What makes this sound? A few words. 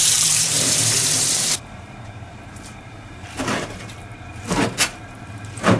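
sink water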